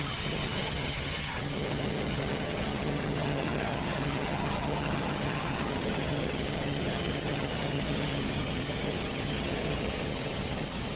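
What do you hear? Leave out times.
CNC plasma cutting table's torch cutting a metal plate: a steady, loud hiss of the arc and its compressed air.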